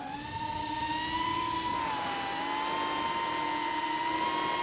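FPV racing quadcopter's electric motors and propellers whining at high throttle, heard from the drone's own camera with wind rush. The pitch holds fairly steady with a slight sag about halfway through.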